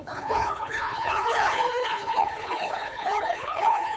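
A group of women talking and exclaiming excitedly over one another, with laughter about two seconds in and a long held note running under the voices.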